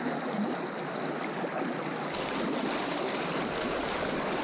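Small rocky brook rushing over stones, a steady rush of water that grows a little louder about two seconds in.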